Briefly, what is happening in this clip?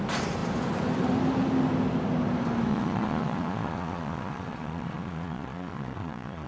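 Road traffic noise.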